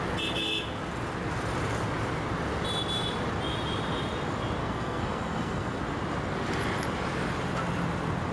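Steady traffic noise with short vehicle-horn toots, one about half a second in and two more around three to four and a half seconds in.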